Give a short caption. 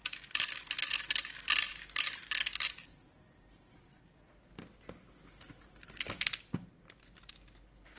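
Dry kibble pellets dispensed by an automatic pet feeder rattling into its plastic bowl.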